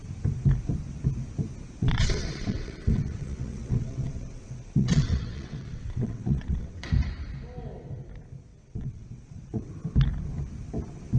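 Fencers' feet thudding and shuffling on a wooden sports-hall floor as they move in and out, with three sharp clashes of steel sidesword and dagger blades that ring briefly, a few seconds apart.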